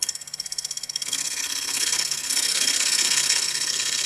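Steel box scraper cutting the inside recess of a dry wood canister blank spinning on a lathe, truing it up. It starts as rapid ticking, about ten a second, and after about a second settles into a continuous high scraping hiss.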